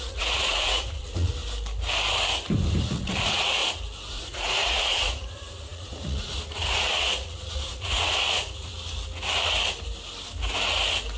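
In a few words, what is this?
carpet rake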